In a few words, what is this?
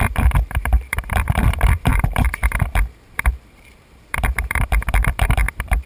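gunfire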